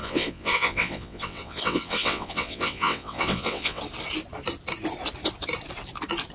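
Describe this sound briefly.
Close-miked eating sounds of two people eating noodles and dumplings: chewing, with frequent irregular small clicks of metal chopsticks against the plates.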